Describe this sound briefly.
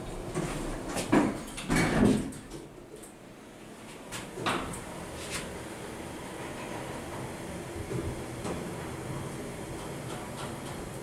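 Dover hydraulic elevator.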